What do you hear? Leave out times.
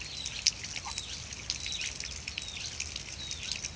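A brood of Muscovy ducklings peeping: a steady stream of many overlapping high, short chirps.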